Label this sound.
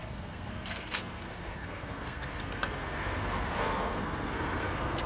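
traffic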